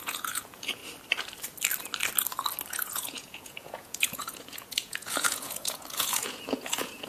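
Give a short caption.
Biting and chewing a breaded, fried mozzarella stick.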